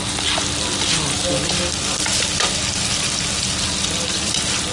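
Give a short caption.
Stir-fry sizzling in a wok, with a wooden spatula and chopsticks scraping and clacking against the pan as the meat is tossed.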